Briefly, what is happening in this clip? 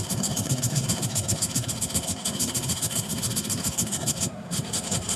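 A hand file or thin saw rasping back and forth on handle material clamped in a vise, in quick, even strokes. A steady low hum runs underneath.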